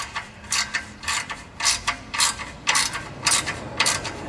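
Hand ratchet clicking in short strokes, about two a second, as it tightens a worm-drive hose clamp around a loose exhaust heat shield to stop the shield rattling.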